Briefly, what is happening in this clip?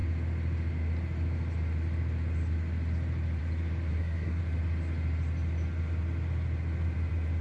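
John Deere tractor's diesel engine running at a steady speed, a deep, even drone with no change in pitch.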